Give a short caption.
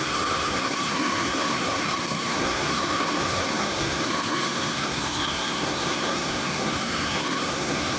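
Bandsaw running steadily, its blade cutting a curved line through a thick pine block.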